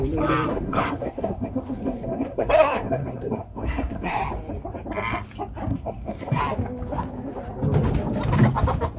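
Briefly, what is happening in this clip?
Domestic chickens clucking and calling in a coop while one is caught by hand.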